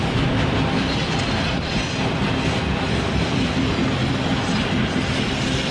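Freight train of autorack cars rolling past: a steady rumble and clatter of steel wheels on rail.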